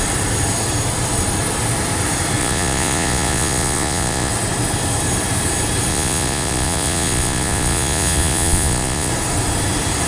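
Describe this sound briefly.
Steady whine and rushing noise of a parked jet airliner's turbine running on the apron, with a low rumble underneath and no change in pitch.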